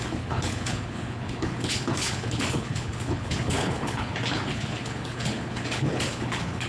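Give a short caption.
Dogs play-wrestling on a tile floor: irregular clicking of claws, scuffling and scraping, with sharper knocks now and then.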